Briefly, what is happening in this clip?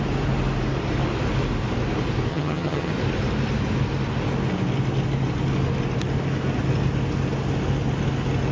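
A vehicle engine running at a steady idle, a low even hum with road-traffic noise around it.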